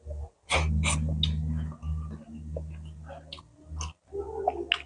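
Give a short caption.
Close-up chewing and crunching of crispy fried bisugo (threadfin bream) with rice, eaten by hand, with sharp crunches all through.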